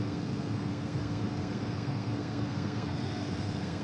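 7 HP commercial cold-room condensing unit running on R22 while refrigerant is being charged: the compressor gives a steady hum over the even noise of the condenser fan.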